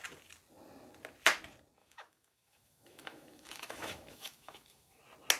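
White foam packing sheet wrapped around a computer, cut open with a blade and pulled apart: irregular crinkling and rustling, with a sharp crack about one and a half seconds in and a short quiet stretch around the middle.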